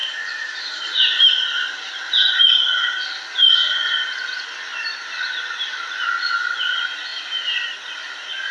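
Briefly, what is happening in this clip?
Birds chirping: short, repeated downward chirps over a continuous twittering chorus.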